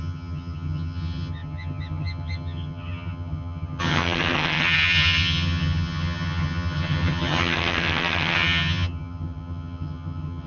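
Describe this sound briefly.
Outdoor field ambience with birds.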